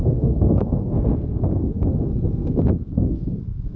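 Wind buffeting the camera's microphone, a loud, steady low rumble, with a couple of light handling knocks about a second in and near the end as the camera is moved.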